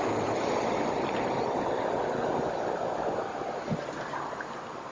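Steady rush of a mountain river's current, easing slightly partway through, with a single brief knock about four seconds in.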